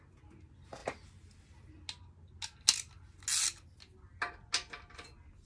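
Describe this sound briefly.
Hand socket ratchet clicking in short, irregular runs, with small metallic clinks of the tool, as the rear shock absorber's mounting nuts are tightened.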